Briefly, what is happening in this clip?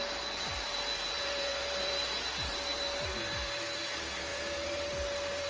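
Kurumi KV01 handheld mite vacuum running steadily as it is pushed over a spring mattress: an even rush of suction with a steady motor whine, and a few low thumps here and there.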